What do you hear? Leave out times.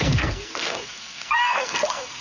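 A large stone slab crashing flat onto the ground: a loud thud.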